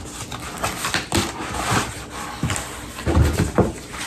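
Cardboard record-mailer packaging handled by hand: scattered scrapes and rustling, two sharp clicks about a second in, and a few low thumps a little after three seconds.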